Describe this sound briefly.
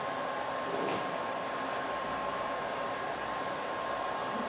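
Handheld hair dryer running steadily with a thin whining tone.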